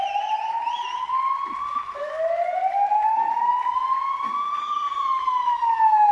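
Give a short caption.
Ambulance siren wailing.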